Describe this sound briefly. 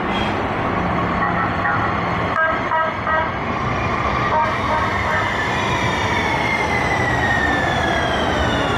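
Siemens light-rail trolley coming into the station.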